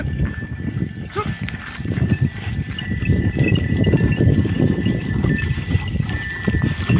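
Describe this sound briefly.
A pair of Deoni bullocks working a plough, with bells on their necks ringing thinly and steadily over a low, uneven rumbling noise that swells and fades.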